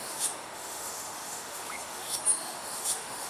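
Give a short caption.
Hummingbird giving short, very high-pitched chip notes, about eight of them at irregular intervals, over a steady faint hiss.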